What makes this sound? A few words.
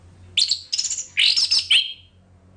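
thrush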